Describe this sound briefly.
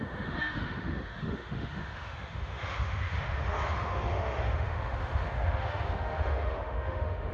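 Turbofan engines of a Wizz Air Airbus A320-family jet airliner at takeoff power on its takeoff roll.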